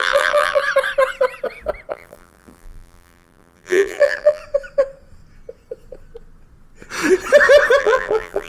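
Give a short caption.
People laughing in three bursts, with quieter gaps between.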